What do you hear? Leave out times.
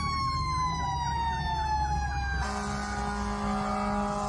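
Fire engine siren wailing: a held tone that slowly falls in pitch, interrupted by two long blasts of a horn.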